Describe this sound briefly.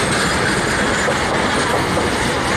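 Double-stack container freight wagons rolling past with a steady running noise, punctuated by the repeated clickety-clack of wheels over rail joints.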